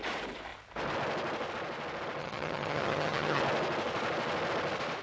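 Dense, continuous gunfire, breaking off briefly about half a second in. A heavier blast with a deep low end comes near the end.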